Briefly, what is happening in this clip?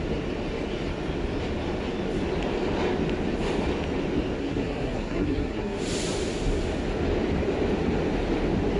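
New York City subway 6 train running through a tunnel, heard from inside the car: a continuous low rumble that grows louder.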